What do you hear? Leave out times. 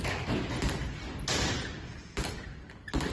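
Boxing gloves landing punches on a spinning reflex-ball arm mounted on a leather heavy bag: about a dozen sharp thuds at an uneven pace, each dying away briefly.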